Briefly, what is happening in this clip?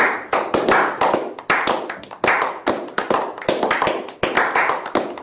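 A handful of men doing a slow clap.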